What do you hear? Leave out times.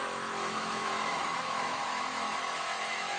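Reciprocating saw (Sawzall) running steadily as it cuts through the car's exhaust pipe.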